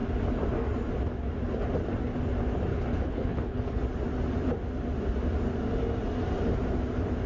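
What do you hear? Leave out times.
Toei 5300 series train (Mitsubishi GTO-VVVF) running steadily along the line, heard from inside the car: a constant rumble of wheels on rail with some clatter and faint steady hum tones.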